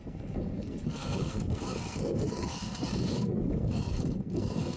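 A fishing boat's engine running, with water and gear noise along the hull.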